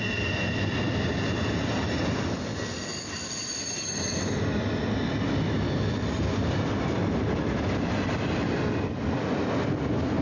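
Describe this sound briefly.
Double-stack intermodal freight train rolling past close by: a steady rumble of steel wheels on the rails.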